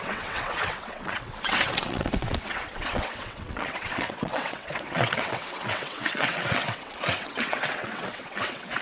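Wind buffeting the microphone and water lapping around a kayak, with short crunching clicks as a chunk of glacier ice is bitten and chewed.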